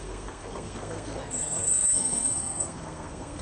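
A high-pitched brake squeal lasting a little over a second, about halfway through, over road traffic and the chatter of a crowd.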